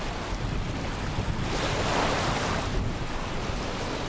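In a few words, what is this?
sea waves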